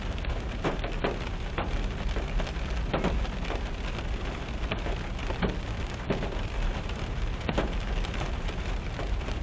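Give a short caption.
Steady rain falling on a car's roof and windshield, heard from inside the car: a continuous dense patter with many individual drop strikes standing out.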